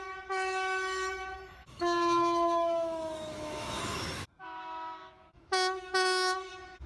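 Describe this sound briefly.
Train horns sounding in a run of clips.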